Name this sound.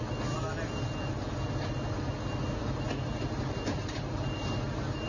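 fire engine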